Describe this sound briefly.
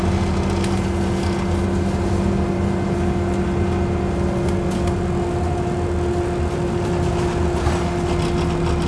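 Scania OmniCity bus heard from inside the saloon as it drives, with its engine pulling and rising in pitch as the bus picks up speed.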